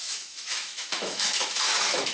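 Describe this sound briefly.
Foam and plastic packaging wrap being cut and pulled off a bicycle frame: irregular rustling and crinkling.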